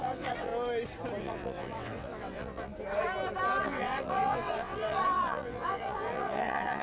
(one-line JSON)
{"title": "Salvador, Bahia, Brazil - Marijuana March", "date": "2014-06-16 20:12:00", "description": "In the middle of an extremely peaceful legalise marijuana march in Salvador, Brazil.", "latitude": "-13.01", "longitude": "-38.52", "altitude": "21", "timezone": "America/Bahia"}